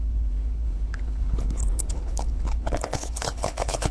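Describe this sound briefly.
Chunks of ice coated in matcha powder being bitten and chewed close to the microphone.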